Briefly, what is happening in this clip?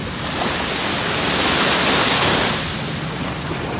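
Small waves breaking and washing up on a sandy beach.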